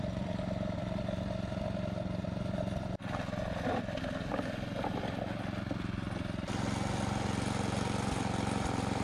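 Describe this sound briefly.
A 220 cc four-stroke lawnmower engine running steadily, its tone shifting suddenly a few times.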